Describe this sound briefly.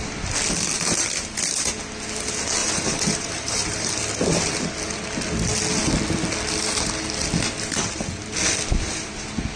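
Clear plastic wrapping crinkling and a cardboard box rubbing and scraping under the hands, in irregular bursts.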